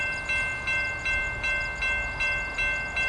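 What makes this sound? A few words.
crossing bell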